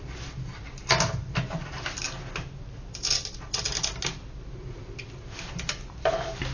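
Scattered light clicks and taps of plastic parts as a RealSense module and its cable are handled and fitted onto a Yuneec Typhoon H drone's body.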